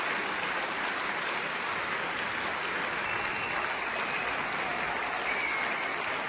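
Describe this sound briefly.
Theatre audience applauding steadily at a curtain call, with a few faint calls rising above the clapping.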